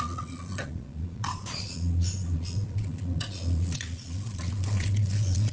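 Metal spoon clinking and scraping against a glass jug while scooping soaked almonds out of their soaking water, irregular light clinks over a low steady hum.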